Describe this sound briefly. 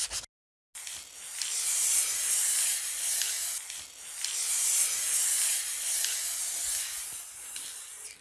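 Sanding sponge rubbed over a chalk-painted oak board in repeated back-and-forth strokes, scuffing back the paint to give it a patina.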